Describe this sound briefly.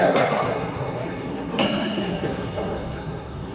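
Badminton rally in a large hall.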